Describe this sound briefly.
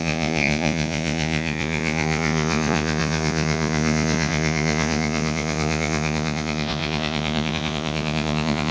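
An engine running steadily nearby with a fast, even knocking beat and a steady low hum.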